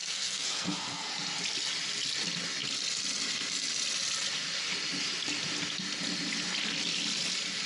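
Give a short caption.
Water running from the tap into a kitchen sink.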